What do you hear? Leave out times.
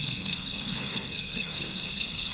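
Night insects.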